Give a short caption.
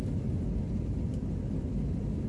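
An airliner's jet engines heard from inside the cabin, spooling up for takeoff.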